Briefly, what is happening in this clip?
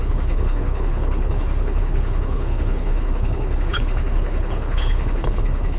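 Truck engine idling steadily.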